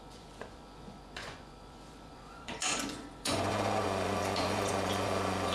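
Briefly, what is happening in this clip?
A sharp clack.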